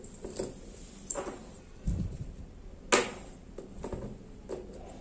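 Handling noise of wires and a 3.5 mm audio cable on a small amplifier board: scattered light clicks and taps, with a sharper click about three seconds in and another near the end.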